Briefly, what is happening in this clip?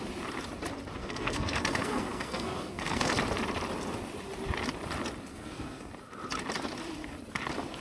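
Mountain bike rolling along a dirt trail: tyres running over the ground with a steady noise, and frequent knocks and rattles as the bike goes over bumps.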